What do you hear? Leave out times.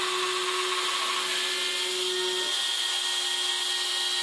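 Small CNC router's rotary-tool spindle running at high speed and cutting a white sheet: a steady, loud whine.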